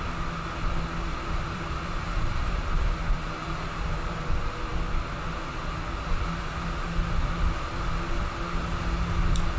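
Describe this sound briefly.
Steady background noise with no speech: a low, unevenly fluctuating rumble with a hiss above it and a faint steady hum.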